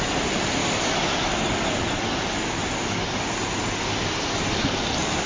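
Sea surf breaking and washing through the shallows: a steady rushing noise.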